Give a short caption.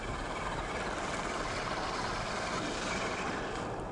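Radio-controlled Traxxas TRX-4 Sport rock crawlers driving on wet pavement and through a rain puddle.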